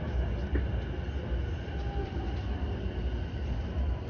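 Onboard running sound of a JR East E233 series 0 electric train: a steady low rumble of wheels on rail with a faint whine above it, as the train runs in toward its next station stop.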